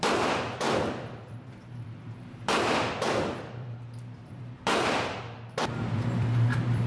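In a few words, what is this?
gunshot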